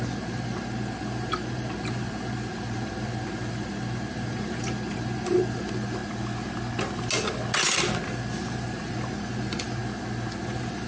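Reed diffuser base trickling slowly from an amber bottle into a plastic squeeze bottle, over a steady low hum that pulses a few times a second. Two sharp knocks come about seven seconds in; the second is the loudest sound.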